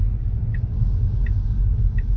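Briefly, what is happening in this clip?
A car driving, heard from inside the cabin: a steady, loud low rumble of road and engine noise.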